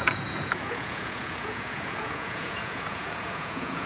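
A vehicle driving along a city street: a steady rumble of road and traffic noise, with a couple of short clicks in the first second.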